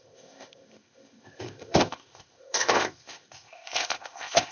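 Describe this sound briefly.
Cardboard action-figure box and its card and plastic packaging being handled and opened by hand: irregular scraping, sliding, rustling and light taps.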